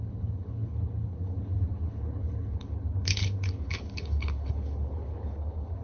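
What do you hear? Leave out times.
Small antler pressure flaker pressing flakes off the edge of a Flint Ridge flint biface: sharp clicks and snaps of stone in scattered clusters, with gaps between them, over a steady low hum.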